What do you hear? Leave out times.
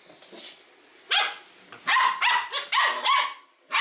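Rough collie puppies barking in play-fighting.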